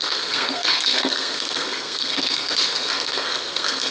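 Sago pearls (sabudana) deep-frying in hot oil, a steady sizzle with crackling pops, while a steel spoon stirs them and clicks against the steel frying basket.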